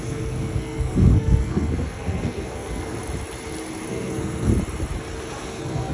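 Gusts of wind buffeting the phone's microphone ahead of an approaching rainstorm, strongest a little over half a second in, over a steady low hum and hiss of the street.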